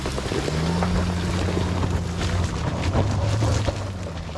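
Mahindra Thar's turbo-petrol engine pulling hard under load as the automatic climbs a rocky slope, swelling about half a second in and easing off near the end. Stones click and crunch under the tyres, with wind on the microphone.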